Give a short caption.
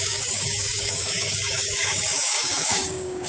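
Steam car wash machine's nozzle jetting steam in a loud, steady hiss over a low steady hum.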